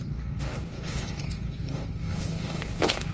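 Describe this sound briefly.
A small motor runs with a steady low drone while water sloshes and splashes.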